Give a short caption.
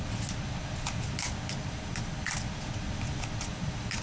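A Sharpie marker and pencils handled over a plastic pen cup, giving scattered light clicks and taps.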